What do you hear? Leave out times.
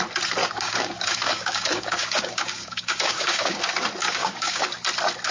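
A dog splashing its muzzle about in a plastic bucket of water: fast, continuous sloshing and splattering, broken by a few short pauses.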